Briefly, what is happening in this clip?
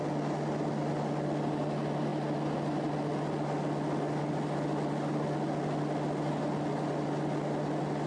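Propeller airplane's engines and propellers running at a constant setting, heard inside the cabin: a loud, steady low hum of unchanging pitch over a wash of rushing air.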